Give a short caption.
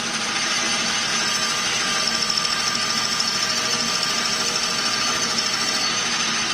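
Metal lathe running under power, turning a large metal tube on a light finishing cut: a steady machine whine with a cutting hiss.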